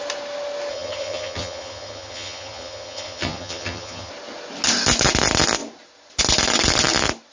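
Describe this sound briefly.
MIG welder laying a series of short tack welds on thin sheet steel.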